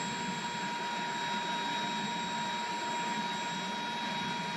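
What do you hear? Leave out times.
Pirna GT028 gas turbine engine running at a constant speed: a loud, steady high whine over an even rushing noise.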